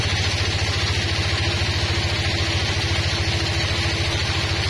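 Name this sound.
band sawmill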